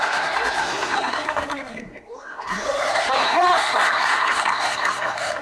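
Several voices cheering and whooping in two long swells of rising-then-falling pitch, the second with several wavering calls at once.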